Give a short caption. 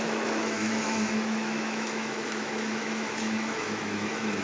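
Kirby G4 upright vacuum cleaner running steadily on carpet, its motor holding one steady hum, with scattered crunchy crackles and clicks of debris being sucked up.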